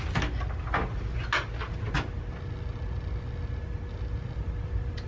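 Office door being handled: a run of clicks and knocks from the knob, latch and swinging door over the first couple of seconds, the loudest about one and a half seconds in. After that comes a steady low room hum.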